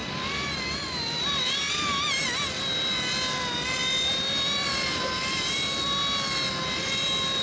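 Small remote-control helicopter's electric motor and rotors whining in flight, the pitch wobbling quickly up and down for a couple of seconds about half a second in, then holding steady, over a low rushing noise.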